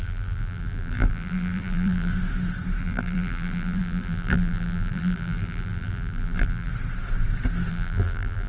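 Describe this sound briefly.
Airflow buffeting a pole-mounted GoPro camera in paraglider flight: a steady, muffled wind rumble with a steady higher tone underneath.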